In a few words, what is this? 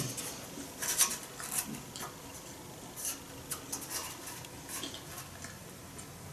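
tableware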